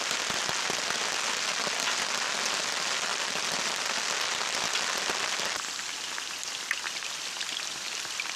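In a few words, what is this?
rain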